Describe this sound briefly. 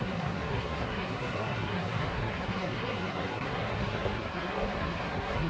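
Loud, steady rushing noise with a strong low rumble, starting and stopping abruptly.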